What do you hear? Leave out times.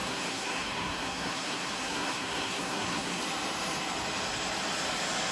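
Jet turbine noise on an airport apron.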